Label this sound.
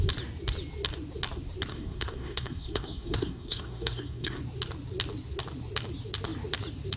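skipping rope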